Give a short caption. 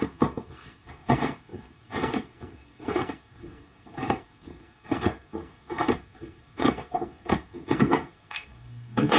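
Scissors cutting through cotton fabric.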